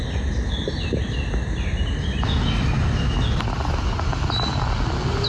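Outdoor ambience: a steady low rumble with a bird giving short high chirps now and then.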